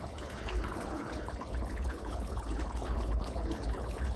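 Pot of brown stew pork simmering on the stove, a soft steady bubbling of the gravy.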